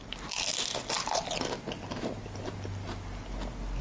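A mouthful of crispy Thai rice cracker (khao kriap) topped with green curry being bitten and chewed. There are a few loud crunches about half a second to one and a half seconds in, then softer crunching chews that fade out.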